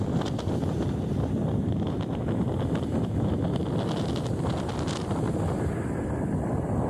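Rushing wind buffeting the microphone on a moving motorcycle, a steady loud rumble, with faint scattered crackles through the middle.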